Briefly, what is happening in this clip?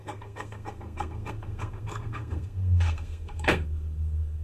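Scissors snipping through a cotton rag in a quick, even run of cuts.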